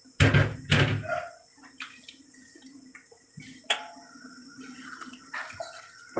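Two loud thumps about half a second in, then scattered light knocks and liquid sounds as a wooden spatula pushes napa cabbage leaves down into a pot of broth.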